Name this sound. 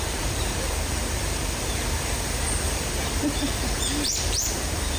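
bird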